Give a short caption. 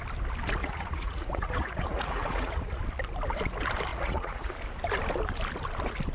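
Water splashing and dripping in irregular short bursts around a sea kayak as it is paddled. Under it runs a steady low wind rumble on the microphone.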